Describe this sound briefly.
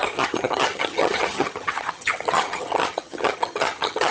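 Close-miked chewing and crunching of tteokbokki and fried chicken.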